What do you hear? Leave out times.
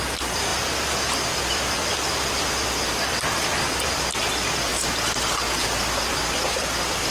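Steady high chirring of crickets and other insects, with a handful of short, sharp crunches and clicks from chewing crisp fried palm worms.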